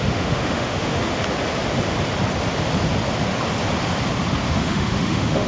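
Storm surf breaking and washing up a pebble beach: a loud, steady rush of water.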